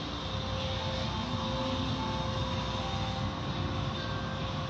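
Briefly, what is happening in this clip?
Automatic car wash heard from inside the car: spinning cloth brushes and hanging cloth strips scrubbing against the windows and body amid water spray, over a steady machine hum.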